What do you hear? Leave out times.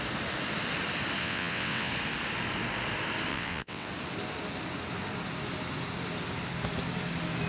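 Road traffic: buses and a car passing on wet tarmac, a steady hiss of tyres on the wet road.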